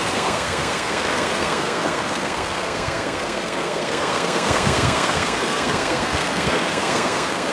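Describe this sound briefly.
Small sea waves washing and lapping among shoreline rocks.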